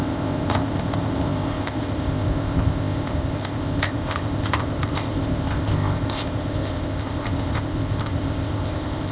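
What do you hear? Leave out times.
Paper crinkling and clicking in scattered small crisp ticks as a small sheet of origami paper is creased and pinched by hand.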